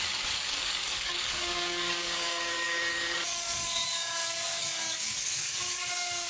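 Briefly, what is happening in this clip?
Power grinder running and grinding body panels: a steady whine whose pitch shifts as the tool bites and eases, over a harsh hiss of abrasion.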